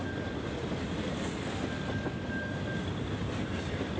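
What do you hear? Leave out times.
Double-stack intermodal freight cars rolling past: a steady rumble and clatter of steel wheels on the rails.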